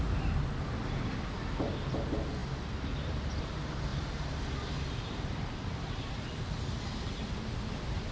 Birds singing, Wind, In the village square
Zoom H2n MS+XY